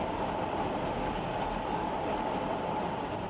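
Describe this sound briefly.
Tram running on street rails, heard from inside the passenger car: steady running noise with a whining tone that slides slowly down in pitch.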